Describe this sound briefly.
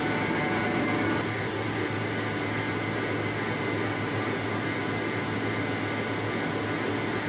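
Rice seed sorting machine running.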